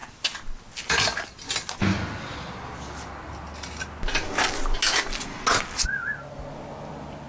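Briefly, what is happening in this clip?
Steel parts being handled: an irregular run of metallic clinks and knocks as a swivel caster wheel is set against a drilled steel frame.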